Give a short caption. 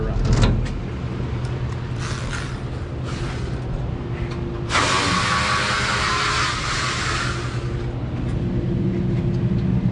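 Putzmeister TK70 concrete pump's engine running steadily.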